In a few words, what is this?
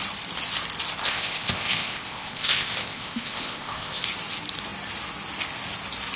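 plastic wrap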